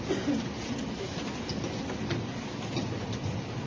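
Steady background noise, a low rumble and hiss, with a few faint clicks and a brief faint murmur early on.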